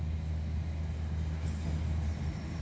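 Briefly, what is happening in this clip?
Diesel-electric locomotive idling with a steady low hum, while a Materfer diesel railcar approaches and passes close by.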